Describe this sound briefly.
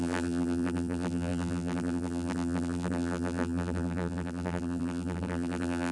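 Motor launch's engine running steadily at cruising speed, a constant even drone with the rush of water along the hull.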